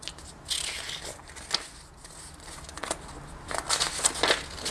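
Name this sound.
paper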